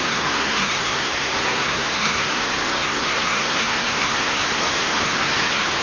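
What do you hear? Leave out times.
Steady rain falling: an even, unbroken hiss with scattered sharper ticks of individual drops.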